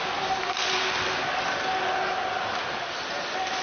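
Ice hockey game sound in an arena: steady crowd noise with skates on the ice, and a sharp stick-on-puck clack about three quarters of a second in.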